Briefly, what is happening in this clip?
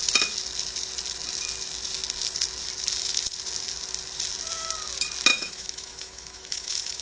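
Food sizzling on a tabletop hot plate: a steady crackling hiss.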